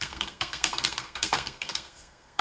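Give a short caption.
Typing on a computer keyboard.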